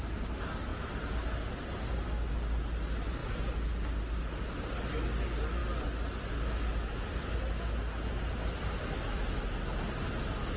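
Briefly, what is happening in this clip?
Steady road traffic noise of cars going by on a busy city street, a continuous low rumble.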